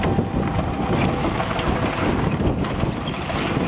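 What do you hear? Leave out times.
Kubota U20 mini excavator's diesel engine running as the machine tracks down off a trailer and turns, with clanks and rattles from its tracks.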